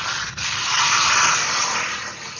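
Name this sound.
monkey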